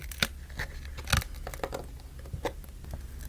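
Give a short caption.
Samsung Galaxy S23 back glass being peeled off its adhesive and lifted away from the frame: short crackles of the glue letting go and scattered light clicks of glass and fingers on the phone.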